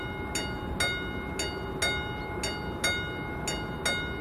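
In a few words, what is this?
crossing bell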